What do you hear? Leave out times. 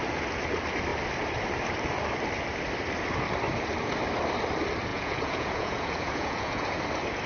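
Small stream running and splashing over rocks in a low cascade, a steady rushing of water.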